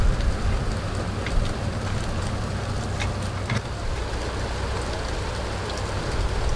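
Steady rain falling, with a low rumble underneath and a few faint drip ticks.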